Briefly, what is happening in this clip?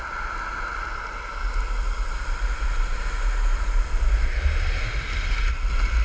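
Abec 11 urethane longboard wheels rolling fast on asphalt, a steady hiss and hum, with wind rumbling on the board-mounted camera's microphone.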